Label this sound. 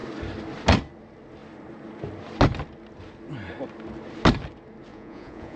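door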